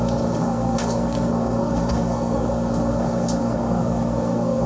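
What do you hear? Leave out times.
Steady low hum of a running kitchen appliance, with a few faint clicks and taps as slices of ham are laid by hand on bread dough.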